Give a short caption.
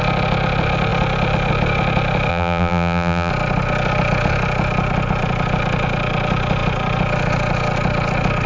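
Paramotor engine and propeller running loud and steady at high throttle.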